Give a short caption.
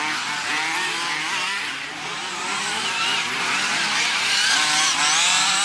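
Several radio-controlled off-road racing buggies' small engines buzzing at high revs, their pitches rising and falling as they rev up and back off. Several engines overlap throughout.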